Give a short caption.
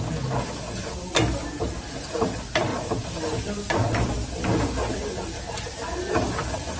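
Wooden spatula stirring food in a nonstick frying pan on a gas burner: irregular scrapes and taps against the pan over a light sizzle of frying.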